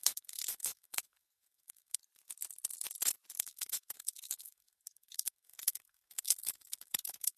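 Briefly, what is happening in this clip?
Plastic golf-cart body panels clicking and rattling as the front cowl and nose are unclipped and lifted off, in quick irregular runs of sharp clicks with two short pauses.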